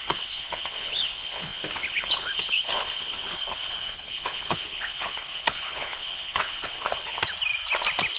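Forest ambience: a steady high insect drone with short bird chirps, and footsteps crunching on leaf litter. Near the end comes a quick run of chirps, about eight a second.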